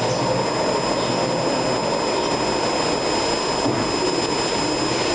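Steady whirring machine noise from a running motor, unchanging in level, with faint steady high-pitched whines over it.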